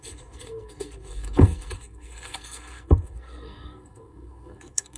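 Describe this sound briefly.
Handling of a garden shredder's metal gearbox parts on a workbench.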